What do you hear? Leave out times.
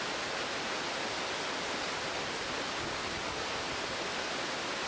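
Small two-tiered waterfall splashing down rocks into a pool: a steady, even rush of falling water.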